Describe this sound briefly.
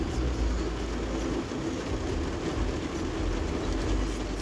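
Heavy rain pelting a vehicle's roof and windows, heard from inside the cabin: a steady, dense hiss with an uneven low rumble underneath.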